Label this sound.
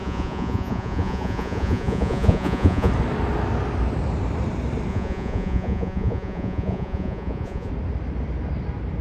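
hi-rail truck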